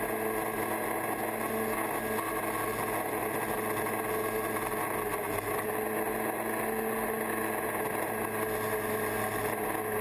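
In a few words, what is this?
snowmobile engine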